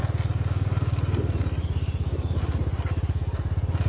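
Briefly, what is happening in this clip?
Small motorcycle engine running steadily as the bike rides along a dirt track.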